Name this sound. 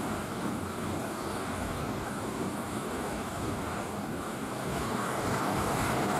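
ambient noise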